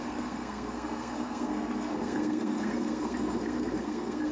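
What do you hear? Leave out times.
Handheld My Little Steamer garment steamer running with a steady hum and hiss that fades gradually as it starts to give trouble.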